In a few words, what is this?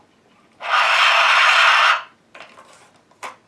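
object handling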